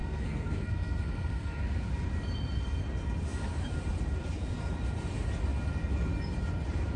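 Covered hopper cars of a freight train rolling past close by: a steady, loud low rumble of steel wheels on the rails, with faint steady high-pitched tones above it.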